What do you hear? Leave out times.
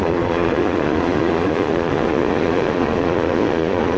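Freight train of tank cars rolling past: steady rumble of steel wheels on rail.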